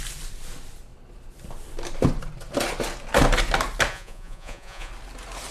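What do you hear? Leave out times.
Clear plastic shrink-wrap crinkling and tearing as it is pulled off a cardboard trading-card box.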